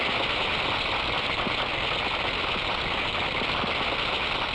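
Sustained, steady applause from the members of a parliamentary assembly after a speech.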